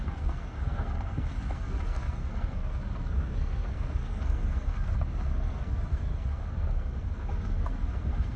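Low, steady rumble of a vehicle on the move, with wind buffeting the microphone.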